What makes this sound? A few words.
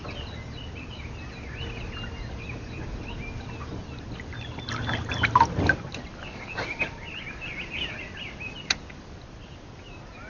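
birds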